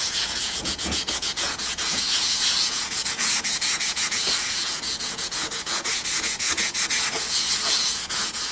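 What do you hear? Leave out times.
Green scouring pad scrubbing a yellow paste finish into flat sycamore panels: a steady, rapid scratchy rubbing made of many short strokes.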